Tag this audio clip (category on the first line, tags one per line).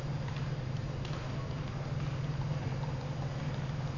Soundscapes > Indoors
wallah
ambience
DC
station
people
train